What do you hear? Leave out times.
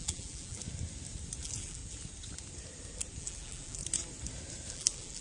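Wooden pestle crushing garlic in a mortar.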